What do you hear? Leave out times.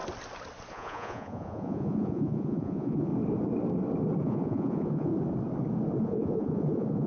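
Water noise: a faint hiss of splashing.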